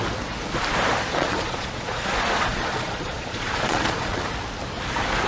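Wind and lake water around an open aluminum jon boat, a steady rush that swells and eases about once a second, with one sharp knock about four seconds in.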